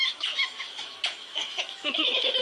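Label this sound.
puppy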